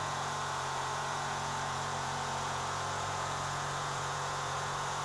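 A red handheld electric power tool running steadily at full speed as it is pushed through wood, its motor giving a constant low hum with a steady whine above it.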